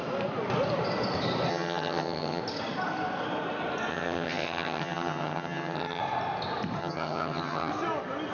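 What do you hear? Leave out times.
Futsal being played in an echoing sports hall: the ball is kicked and bounces on the wooden court, shoes give short high squeaks, and players shout indistinctly throughout.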